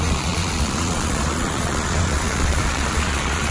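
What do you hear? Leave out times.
Fountain jets splashing into a stone basin, a steady rush of falling water with a low rumble underneath.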